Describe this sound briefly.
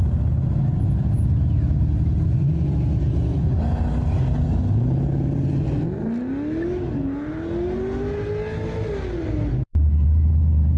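Classic muscle cars' engines running loud and low as they pull away one after another.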